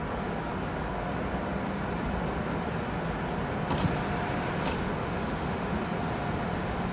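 Steady running noise of an automatic tunnel car wash's machinery and water spray, heard from inside a waiting car. There is a light knock about three and a half seconds in and another about a second later.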